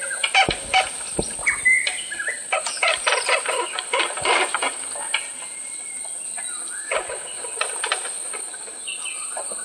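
Forest birds chirping, with repeated crackling and rustling of people pushing through undergrowth on foot.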